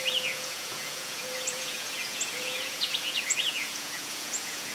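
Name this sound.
bird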